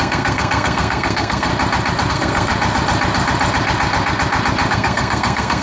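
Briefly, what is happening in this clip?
Small diesel engine of a four-wheel boom lift running steadily with a fast, even chugging, powering the hydraulics while the lift's outrigger legs fold up.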